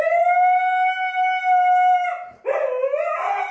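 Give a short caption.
Husky howling.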